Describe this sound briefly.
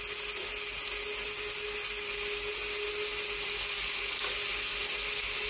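Lego Technic great ball contraption module running: its electric motors and gear trains whir steadily, with a few sharp clicks from the mechanism and balls.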